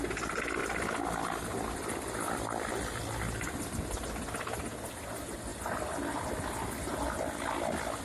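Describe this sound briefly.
Mi-8 helicopter hovering with an underslung load, its rotors and turbine engines making a steady noise.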